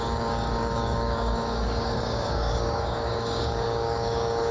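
Insects chirring steadily, over a faint steady hum.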